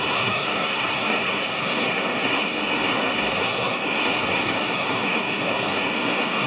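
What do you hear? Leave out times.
Steady rushing of a river in high flow, pouring over a weir and through white-water rapids.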